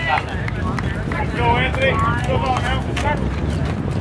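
Unintelligible voices of people at the ballfield calling out during a play, over a steady low background rumble.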